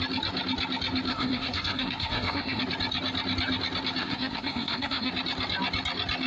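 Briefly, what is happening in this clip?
Concrete mixer machine running steadily: a fast, even mechanical clatter over a constant hum.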